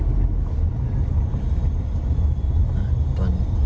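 Steady low rumble of a car driving, heard from inside the cabin: engine and tyre noise.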